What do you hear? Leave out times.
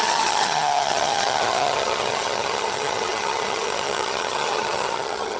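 Dell PowerEdge 2850 rack server's cooling fans at power-on: a loud rush of air with a whine that rises to full speed and holds.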